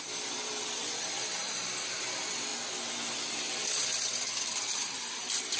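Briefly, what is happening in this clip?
Blue bagless upright vacuum cleaner running on carpet, its motor humming steadily.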